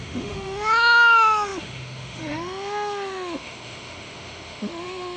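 Domestic cat meowing three times in long, drawn-out calls, each rising and then falling in pitch. The first, about a second in, is the loudest.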